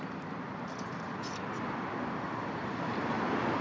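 Street traffic: a steady noise of passing vehicles that grows slowly louder toward the end, with a few faint clicks about one and a half seconds in.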